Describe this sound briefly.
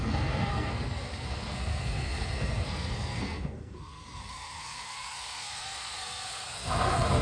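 Heavy ocean surf breaking over black lava rock: a steady rushing hiss of foam and spray over a deep rumble.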